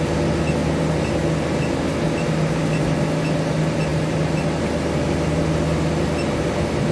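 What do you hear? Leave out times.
TICA TCA301 modular air-cooled chiller running.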